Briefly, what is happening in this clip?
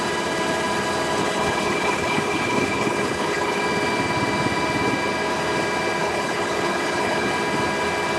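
Helicopter in steady flight, heard from inside the cabin: an even rushing noise with several steady whining tones on top.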